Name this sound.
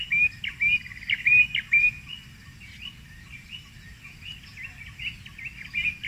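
bird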